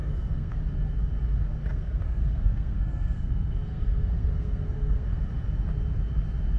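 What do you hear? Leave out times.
Steady low rumble with a faint, steady high whine above it.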